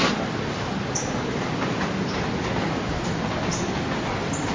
Pl. des Vosges, Paris, France - AMB PARIS EVENING PLACE DES VOSGES UNDER PORCH MS SCHOEPS MATRICED
This is a recording under a porch which surrounded the famous 'Place des Vosges' located in the 3th district in Paris. I used Schoeps MS microphones (CMC5 - MK4 - MK8) and a Sound Devices Mixpre6.
France métropolitaine, France, 22 February 2022, ~19:00